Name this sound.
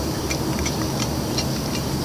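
ticking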